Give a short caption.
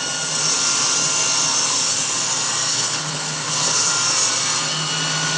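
Table saw ripping boards, the blade cutting through the wood over a steady motor hum.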